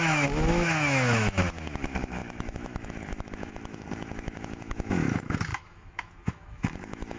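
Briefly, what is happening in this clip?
Small two-stroke engine of a Kioritz brush cutter running at full throttle with a steady high whine.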